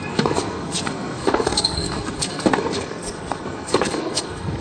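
Tennis rally on a hard court: sharp racket strikes on the ball about every second and a quarter, with ball bounces between them, and a brief high squeak near two seconds in.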